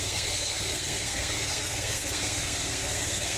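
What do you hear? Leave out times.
24 by 16 HD hammer mill running steadily: a continuous, even mechanical noise with a faint steady high whine over it.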